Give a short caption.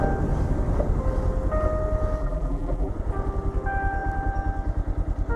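A Bajaj Pulsar 220F's single-cylinder engine running steadily as the motorcycle rides at low speed. It gets louder.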